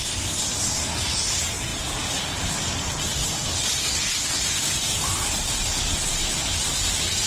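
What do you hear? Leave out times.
Lamb pieces and browning butter sizzling in a frying pan over a campfire.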